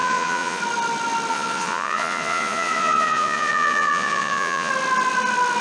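FDNY fire truck siren approaching: a wailing tone that slides slowly down, jumps back up quickly about two seconds in, then slides slowly down again, growing gradually louder.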